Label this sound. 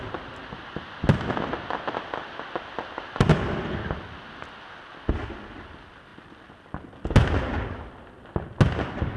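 fireworks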